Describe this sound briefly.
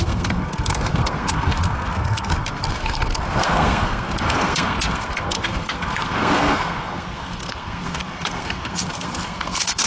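Clicks, knocks and ratcheting of hand tools and metal hardware as aluminium handguard backbones are bolted to a motorcycle handlebar.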